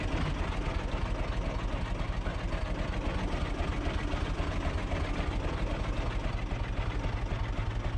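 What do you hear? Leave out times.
Diesel engine of a U445 DT 4x4 tractor running steadily, heard from inside the cab.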